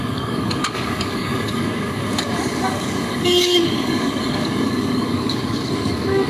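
Busy street ambience: steady traffic rumble with voices in it, and a short vehicle horn toot about halfway through.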